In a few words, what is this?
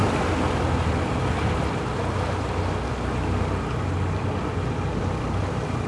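boat engine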